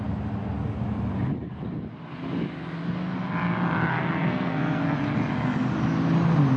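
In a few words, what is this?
diesel truck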